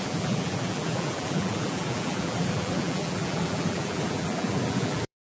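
Mountain stream rushing over rocks and small cascades: a steady rush of water that cuts off suddenly near the end.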